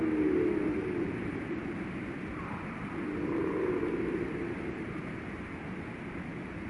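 Steady low background rumble, with a low wavering hum that swells at the start and again about four seconds in.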